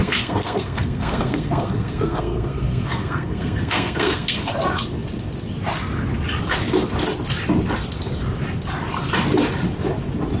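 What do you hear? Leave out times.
Water scooped from a bucket with a plastic dipper and splashed over a scooter, irregular splashes and sloshes over a steady background hiss.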